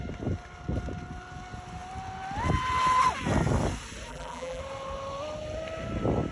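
Pro Boat Sonic Wake 36 radio-controlled boat running at speed, its brushless electric motor whining. The whine climbs sharply to a high pitch about two and a half seconds in, falls away, then climbs again later as the boat turns. Wind buffets the microphone in gusts.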